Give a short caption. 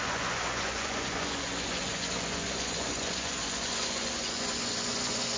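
1939 Case threshing machine running at work, belt-driven by a 1952 Case LA tractor's engine pulling steadily under load: a steady engine hum beneath a broad rushing hiss of the thresher and its straw blower.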